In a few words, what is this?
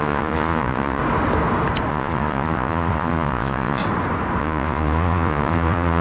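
ambient noise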